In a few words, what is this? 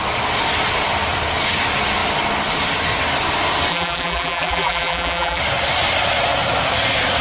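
electric motor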